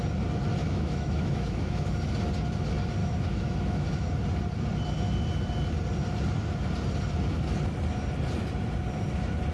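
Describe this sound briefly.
Pakistan Railways AGE-30 diesel locomotive running at about 110 km/h, heard from the cab as a steady heavy rumble of engine and wheels.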